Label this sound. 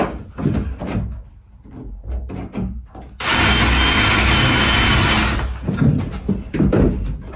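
cordless drill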